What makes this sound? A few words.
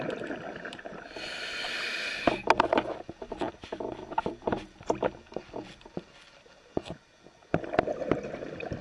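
scuba regulator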